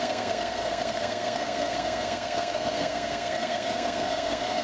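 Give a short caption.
Lathe turning a steel axle: the spindle runs with a steady whine over an even hiss while the turret tool cuts under flowing coolant.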